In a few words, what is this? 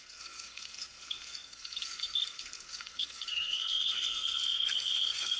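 dog bell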